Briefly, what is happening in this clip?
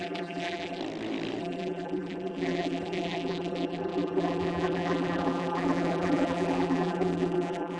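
Race engines on a dirt track.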